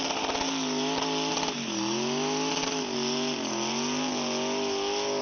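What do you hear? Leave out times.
Supercharged, twin-turbo engine of an Audi burnout car.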